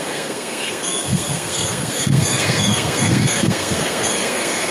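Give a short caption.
Outdoor ambience with steady hiss and wild birds calling.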